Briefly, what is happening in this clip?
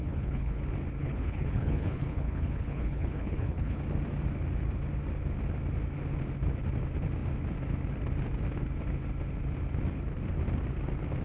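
Yamaha TDM850's parallel-twin engine running steadily at a cruise, with wind and road noise on the camera mic.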